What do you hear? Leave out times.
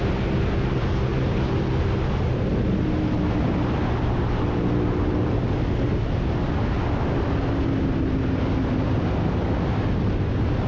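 Motorcycle at highway speed: loud wind rush over the microphone with the engine's steady drone underneath. The engine note sinks lower in the last part as the bike slows a little.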